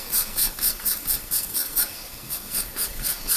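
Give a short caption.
Graphite pencil shading on drawing paper: faint, scratchy runs of rapid short strokes, broken by brief pauses.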